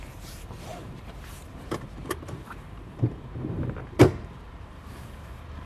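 A driver settling into a car seat: rustling and a few separate clicks and knocks, the loudest a sharp click about four seconds in.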